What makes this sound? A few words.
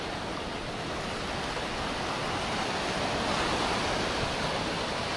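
ocean waves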